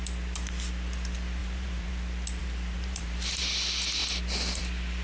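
Scattered sharp computer mouse clicks, about seven, with a short rustling noise about three and a half seconds in, over a steady low hum.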